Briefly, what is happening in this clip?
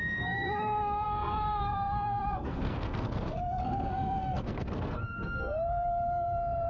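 Roller coaster riders screaming: three long, held high-pitched screams.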